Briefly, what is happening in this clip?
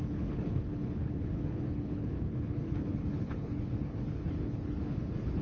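Steady engine and airflow noise inside the cabin of an Airbus A380 with Rolls-Royce Trent 900 engines, climbing after takeoff. A steady hum runs through the low rushing noise.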